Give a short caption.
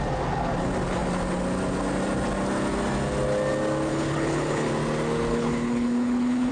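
BMW M50B25 2.5-litre straight-six, heard from inside the E28's cabin, pulling hard under acceleration with its pitch rising through the revs.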